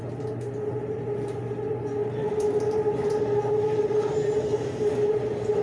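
BTS Skytrain electric train running along the elevated track, heard from inside the carriage: a steady rumble with a held motor whine, growing a little louder about halfway through.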